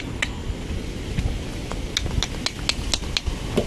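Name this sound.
clicks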